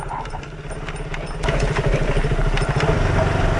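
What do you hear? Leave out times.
KTM 200 Duke's single-cylinder engine running steadily while riding.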